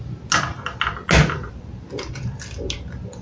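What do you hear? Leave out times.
A hen's egg tapped against a glass mixing bowl and its shell cracked open by hand: a handful of sharp clicks and taps.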